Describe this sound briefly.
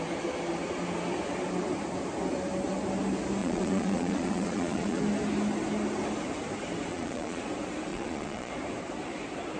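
Merseyrail Class 507/508 electric multiple unit moving through an underground station.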